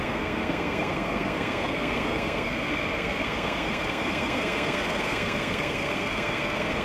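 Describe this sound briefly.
High-pressure water jets of a WashTec Mark VII touchless car wash gantry spraying onto the car, heard from inside the cabin as a steady rush of water hitting the glass and body.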